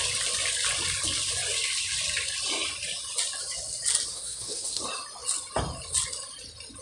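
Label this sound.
fountain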